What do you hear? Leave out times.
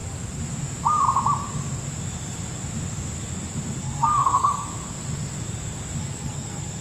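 Zebra dove calling.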